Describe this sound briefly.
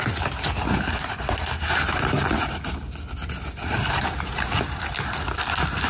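Cardboard blaster box of baseball cards being pried and torn open, its flap folded back: a string of small tearing, scraping and papery clicks.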